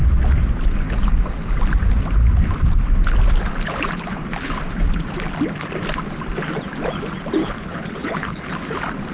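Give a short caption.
Small waves lapping against a granite lake shore, with many irregular little splashes and clicks of water on rock.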